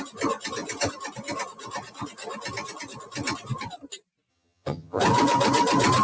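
SINGER Heavy Duty 6800C sewing machine running a straight top stitch, its needle going up and down in rapid even strokes. The sound cuts out completely for about a second a little past the middle, then comes back louder with a steady whine.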